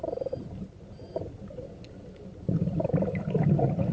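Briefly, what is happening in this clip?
Scuba diver breathing underwater through a regulator.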